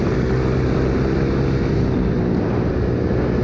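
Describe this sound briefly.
Pit bike's small single-cylinder engine accelerating.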